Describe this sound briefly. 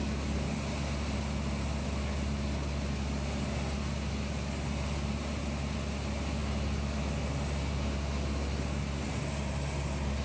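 Single-engine light aircraft's piston engine and two-blade propeller droning steadily, heard from inside the cockpit.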